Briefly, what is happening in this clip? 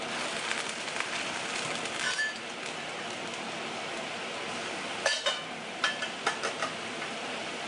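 Shimeji mushrooms sizzling steadily in a hot wok as they cook off their water, with a few sharp clinks and knocks along the way.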